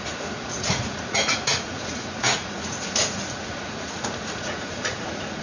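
Whole fish being rubbed with salt and turned over in a bowl, giving a series of irregular knocks and clatters against the bowl, the loudest about two and a half seconds in.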